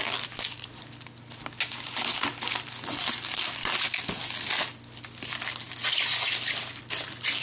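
Clear plastic shrink-wrap being peeled and torn off a product box, crinkling and crackling in quick irregular bursts, with a short lull about four and a half seconds in.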